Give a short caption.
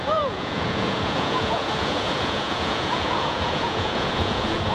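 A steady rushing noise runs throughout.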